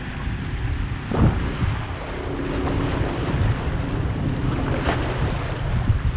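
Wind buffeting the microphone in gusts over water washing against jetty rocks, with the faint steady hum of a motorboat in the channel through the middle of the stretch.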